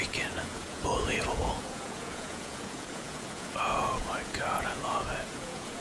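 A steady rush of water pouring out of a freshly unclogged culvert pipe, under hushed, whispery voices that come and go three times.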